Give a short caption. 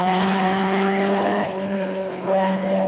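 Rally cars on a hillclimb run one after another, among them a Peugeot 206 and a Renault Clio, their engines revving hard. The pitch climbs through each gear and drops on shifts and braking for the bends, with a few abrupt breaks as one car gives way to the next.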